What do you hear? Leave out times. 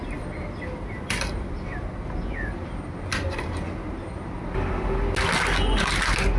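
Small plastic toy accessories being handled and set down: two sharp plastic clicks.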